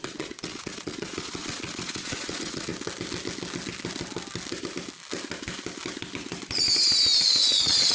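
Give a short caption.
A 500-shot firework repeater firing a rapid, continuous stream of small pops.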